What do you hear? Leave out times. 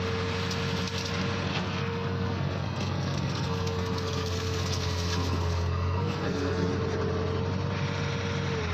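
JCB 3DX backhoe loader's diesel engine running steadily under work, with a continuous whine that wavers slightly now and then over a dense, coarse mechanical noise.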